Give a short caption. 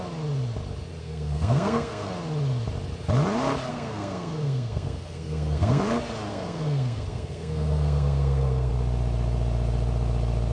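BMW M8 Competition's twin-turbocharged 4.4-litre V8 being revved at a standstill through its quad-tip exhaust.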